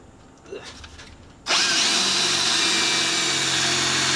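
Cordless drill boring into the car's steel trunk floor and frame rail: after a few light clicks it starts suddenly about one and a half seconds in and then runs steadily at full speed.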